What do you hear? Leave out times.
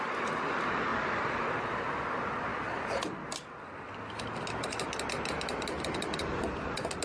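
Fuel rushing through a gas pump nozzle into a car's filler neck.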